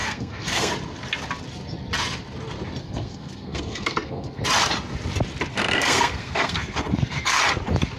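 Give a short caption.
Wet concrete being tipped from a bucket and scraped and spread into wooden stair formwork: a run of irregular rough scrapes and rubs.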